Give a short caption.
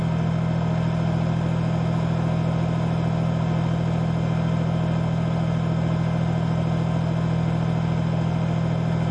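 Tank engine running steadily: a loud, low, even drone that holds the same pitch throughout, with no clanks or changes in speed.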